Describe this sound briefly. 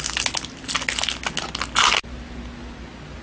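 Pink twist-wrapped soft candy being unwrapped by hand.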